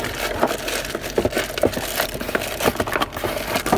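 Clear plastic bag crinkling, with a cardboard box rustling, as a mug wrapped in the bag is pulled out of the box by hand. The crackles come irregularly throughout.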